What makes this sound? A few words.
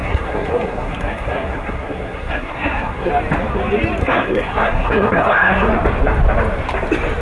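shouting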